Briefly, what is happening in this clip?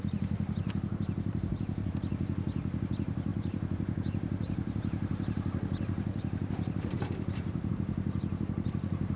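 A diesel engine running steadily: a low rumble with a fast, even beat that holds at one level, with faint scattered ticks above it.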